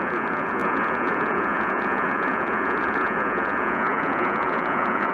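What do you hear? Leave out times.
Steady AM radio static hissing from a Sparc portable radio's speaker.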